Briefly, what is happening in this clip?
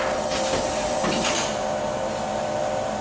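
Steady hum of automated production machinery, several held tones at an even level.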